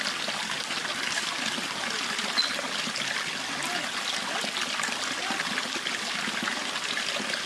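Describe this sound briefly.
Freshwater spring water trickling steadily over rocks into a shallow pool, with many small splashes and no breaks.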